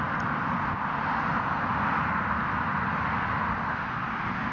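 Ryanair Boeing 737's twin jet engines running steadily as the airliner rolls along the runway: an even jet noise over a low rumble.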